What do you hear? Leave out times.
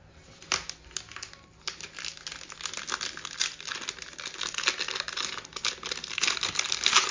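A few light clicks.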